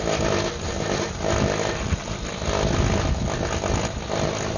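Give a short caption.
Milwaukee M12 Fuel Hatchet cordless pruning saw, its battery-powered motor driving an Oregon 14-inch bar and chain, running continuously as it cuts slowly down through a weathered 2x6 board, throwing wood chips.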